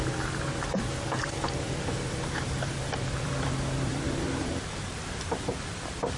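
A small electric motor on a bass boat hums steadily and cuts off about two-thirds of the way through. Sharp clicks and knocks from gear being handled on the boat come and go, the loudest about half a second in.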